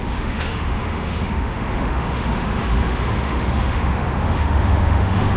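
City street ambience: a low steady rumble of traffic that grows a little louder, with a few faint high chirps of a bird in the middle.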